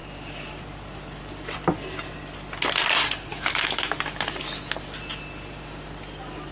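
Plastic bag of semolina crinkling as it is handled, in short bursts of rustling about two and a half to four and a half seconds in, with a single sharp click about one and a half seconds in.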